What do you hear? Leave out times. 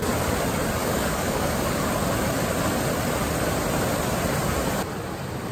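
Rushing water of a small forest stream tumbling over rocks and small cascades, a steady rush.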